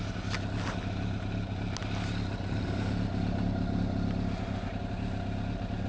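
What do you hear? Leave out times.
Motorcycle engine idling steadily.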